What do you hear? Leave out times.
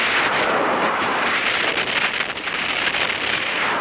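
Ski edges scraping and hissing over hard, wind-crusted snow on a downhill run, mixed with wind rushing across the camera microphone.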